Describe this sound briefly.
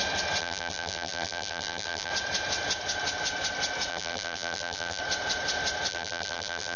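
EMD GT-26 locomotive's two-stroke diesel engine running steadily at idle.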